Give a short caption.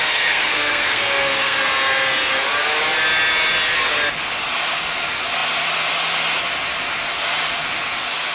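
Angle grinder with an abrasive cut-off disc cutting through a chrome-plated steel bar: a loud, steady whine with a grinding hiss.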